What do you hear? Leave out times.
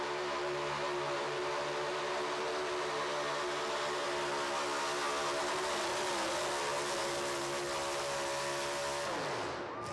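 Pickup truck pulling engine running hard at high revs under load as it drags the pulling sled.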